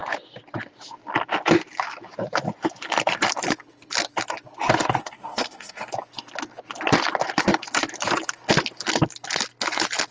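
Hands opening a cardboard trading-card box and pulling the cards out: a dense run of irregular crackling, scraping and tapping of cardboard and wrapper.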